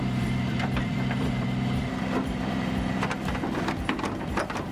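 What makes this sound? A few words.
tow rigging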